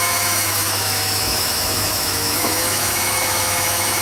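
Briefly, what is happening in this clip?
Air Hogs Vectron Wave toy flying disc hovering, its small electric motor and rotor giving a steady high-pitched whine.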